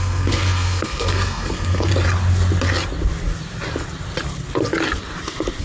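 Chicken drumsticks sizzling in oil in a metal wok while a metal spatula stirs and turns them, with repeated scrapes and clicks of the spatula against the pan. The sound breaks off briefly near the end.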